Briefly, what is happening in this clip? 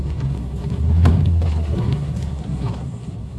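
2001 Toyota Tundra 4x4's engine running steadily as the truck drives a muddy off-road track, heard from inside the cab.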